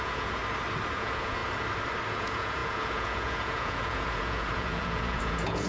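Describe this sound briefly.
Metal lathe motor running with a steady hum while abrasive cloth is held against the turning wooden workpiece.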